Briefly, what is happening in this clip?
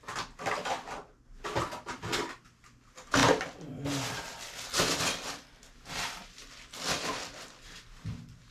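Irregular knocks and clatter of items being handled in a bathtub.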